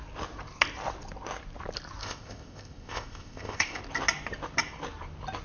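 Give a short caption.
A person chewing and crunching a mouthful of boiled pork intestines and raw greens.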